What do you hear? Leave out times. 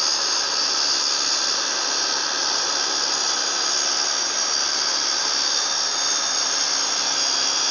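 Circular saw with a small diamond-rimmed blade cutting through a marble-look shower wall panel, together with a blower aimed at the cut.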